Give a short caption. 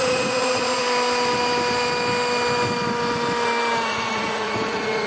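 Radio-controlled scale model of a DHC-5 Buffalo transport plane flying past, its motors giving a steady whine that slowly drops in pitch.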